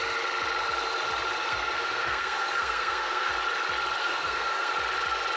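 Electric hand mixer running steadily with a high motor whine, its beaters whisking a thin rice-and-egg batter in a bowl to a froth.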